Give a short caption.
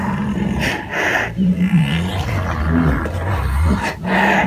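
White rhinoceroses making low, drawn-out calls as several jostle one another.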